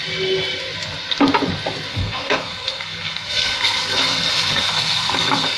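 Sliced onions sizzling in hot oil in an aluminium pot, stirred with a metal spoon that clinks and scrapes against the pot. The sizzle grows louder from about halfway as the onions start to fry, on their way to being browned.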